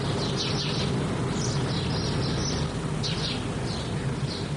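Small birds chirping in short, irregular bursts over a steady low background hum.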